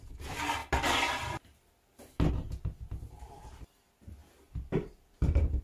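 A scrape lasting just over a second, then several separate knocks.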